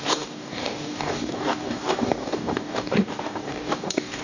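Chewing a mouthful of crisp raw napa cabbage dressed in sesame paste, close to the microphone: a run of irregular crunches.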